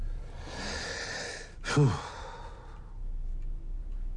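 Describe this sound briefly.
A long, heavy sigh of distress.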